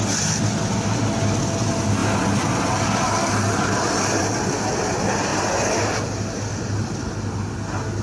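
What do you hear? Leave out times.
High-pressure water jet from a sewer jetting machine spraying into a septic tank, hissing and splashing over the steady drone of the jetter's engine.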